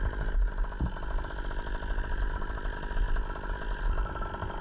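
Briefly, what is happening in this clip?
A small engine running steadily at a constant speed, with irregular low knocks and thumps over it.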